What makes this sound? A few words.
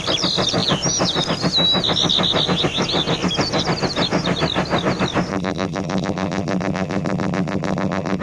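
freight train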